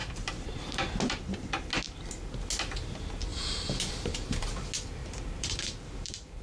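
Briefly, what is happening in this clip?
Mahjong tiles clicking and clacking as they are drawn, set down and discarded on an automatic mahjong table, in sharp irregular clicks.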